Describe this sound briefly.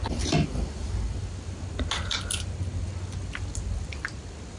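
Close-up chewing of crispy KFC fried chicken: soft, irregular crunches and crackles of the fried breading.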